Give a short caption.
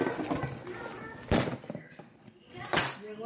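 A cardboard shipping box being opened by hand: stuffed packing paper rustles and tears.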